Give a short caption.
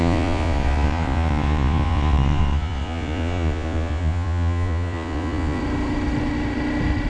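KTM 790 Adventure motorcycle's parallel-twin engine running on the road, its pitch rising and falling with the throttle, over a heavy rumble of wind on the microphone.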